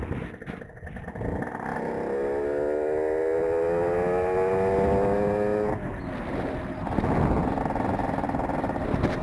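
Small dirt-bike motorcycle engine heard while riding. It runs unevenly at first, then pulls through a gear with a steadily rising pitch for a few seconds. About five and a half seconds in this breaks off suddenly into a rougher, less even drone.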